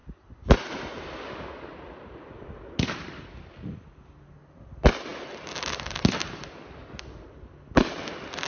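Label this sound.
fireworks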